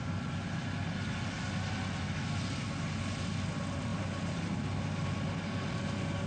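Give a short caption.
Yanmar AW82V rice combine harvester running steadily, its diesel engine and harvesting machinery humming with a faint whine above, growing steadily louder.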